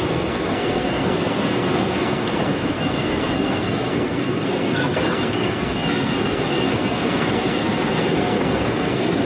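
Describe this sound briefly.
Steady, unchanging mechanical rumble and hiss with a faint high whine running through it.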